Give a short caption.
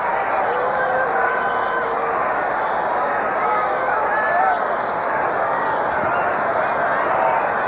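Ballpark crowd chatter, a steady hubbub of many voices with scattered individual shouts and calls rising above it.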